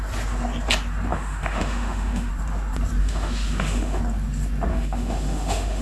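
Spatula folding whipped cream with chopped nuts and candied fruit in a mixing bowl: quiet, irregular light taps and scrapes of the spatula against the bowl, over a low steady hum.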